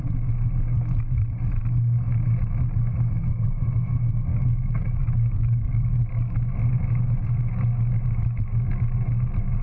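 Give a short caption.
Steady, loud rumble of a dual-suspension mountain bike riding along a concrete footpath: tyre rolling noise mixed with wind and frame vibration picked up by the camera mounted on the bike.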